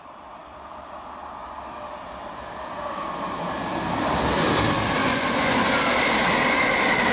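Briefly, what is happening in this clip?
A Mark 3 passenger train passing non-stop through a station at speed.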